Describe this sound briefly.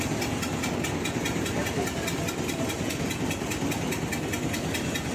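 Single-cylinder diesel engine powering a paddy threshing machine, running steadily with a rapid, even firing beat.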